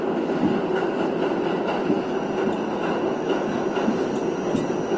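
Pullman Standard R46 subway car running through a tunnel: steady noise of wheels on rail, with faint ticks and a thin high steady whine in the later part.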